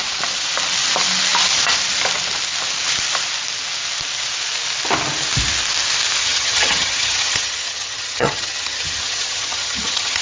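Sliced onions and diced serrano chile sizzling in hot oil in a frying pan, with a steady hiss. As they are stirred, a utensil clicks against the pan every so often.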